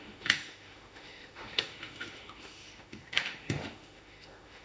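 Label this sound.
cutlery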